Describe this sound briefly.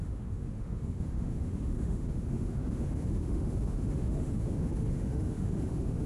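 Steady low rumble of a moving car heard through a camera microphone mounted on the car's outside.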